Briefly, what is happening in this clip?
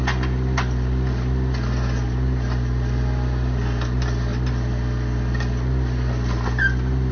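Bobcat E20 mini excavator's diesel engine running steadily while the machine digs, with occasional sharp clanks as the steel bucket works through hard slag fill.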